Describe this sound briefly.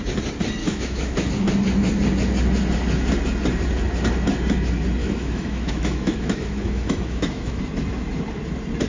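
Steam locomotive whistle sounding the grade-crossing signal from a 2-6-0 steam locomotive, No. 89: a long blast, a short one and a final long blast.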